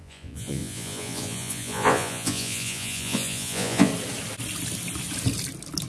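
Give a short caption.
Kitchen tap running into a stainless steel sink while food is rinsed in a metal mesh strainer under the stream, with a few sharp knocks.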